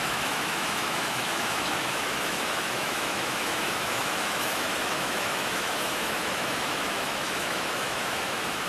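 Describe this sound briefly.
Rain falling steadily, an even hiss with no let-up.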